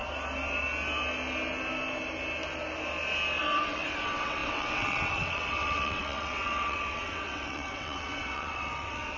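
GER cylindrical grinder running: a steady mechanical whir with a wavering high whine and a constant low hum from its motors and spindle.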